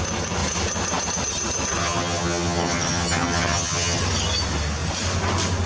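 Volvo EC210B hydraulic excavator's diesel engine running steadily under working load with a strong low hum. Brief rattles of concrete rubble breaking and falling come about three and five seconds in.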